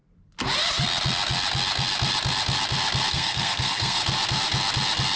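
Yanmar 1GM single-cylinder diesel cranked on its electric starter with the injector removed for a compression test: about five seconds of starter whine over an even beat of roughly six compression pulses a second, starting and stopping abruptly. The engine does not fire.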